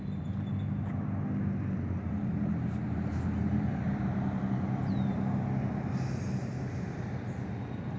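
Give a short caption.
Engine drone of a propeller airplane flying overhead.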